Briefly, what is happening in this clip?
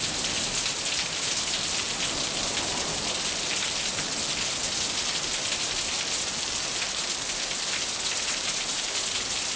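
Heavy thunderstorm downpour: rain falling steadily, a loud, dense, even hiss of drops.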